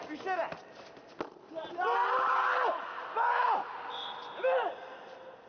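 Men's shouts at a karate kumite bout. A single sharp thump comes just under one and a half seconds in, then one drawn-out shout and two shorter ones follow.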